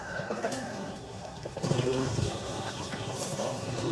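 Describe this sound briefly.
Chickens and other birds calling, with short falling chirps.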